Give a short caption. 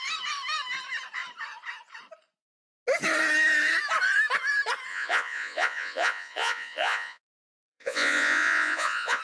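Hard, loud laughter in rhythmic ha-ha pulses, in three stretches each broken off by a sudden short gap of dead silence.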